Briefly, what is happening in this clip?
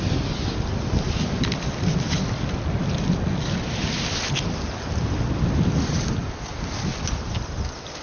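Rustling, handling noises and footsteps as tree-hugger straps and hammock suspension are fitted around a tree, with a few faint bird chirps.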